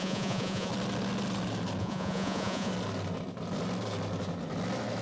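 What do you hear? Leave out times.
Plymouth Superbird's V8 engine idling with a steady note.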